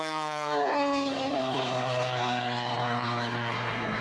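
Oracle Challenger III aerobatic biplane's piston engine and propeller at high power as it passes, the engine tone falling in pitch over the first two seconds as it goes by, then running on lower.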